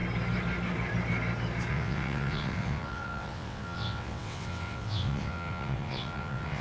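Vehicle backup alarm beeping steadily, a little faster than once a second, over a low, steady engine rumble.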